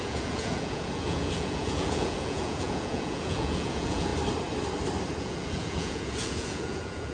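A 12-car JR E353 series limited express electric train pulling out along the platform. Its steady running rumble carries faint wheel clicks and fades gradually over the last couple of seconds.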